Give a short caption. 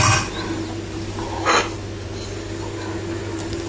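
A metal spoon knocking and clicking against a ceramic plate a few times while cutting a soft gulab jamun in half.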